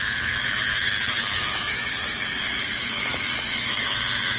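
Battery-powered toy fishing game whirring steadily as its small motor and gears turn the spinning pond of plastic fish, with a faint tick or two.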